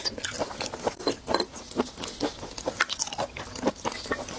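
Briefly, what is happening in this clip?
Close-miked, wet chewing and lip-smacking of someone eating raw seafood, many sharp clicks coming in quick runs.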